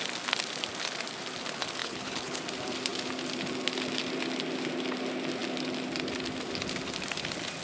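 Burning brush crackling, with many small sharp pops over a steady rush of noise. A steady low hum runs from about one and a half seconds in until about seven.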